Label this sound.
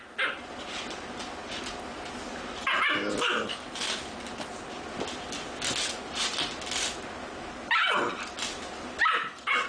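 dog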